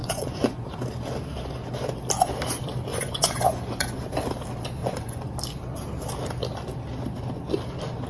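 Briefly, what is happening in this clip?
Refrozen powdery snow ice being bitten and chewed right at a clip-on microphone: irregular crisp crunches throughout, with a few louder bites, over a steady low hum.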